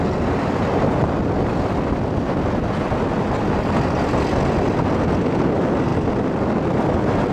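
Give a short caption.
Steady rushing noise from riding on top of a moving truck: wind buffeting the microphone, mixed with the truck's road and engine noise.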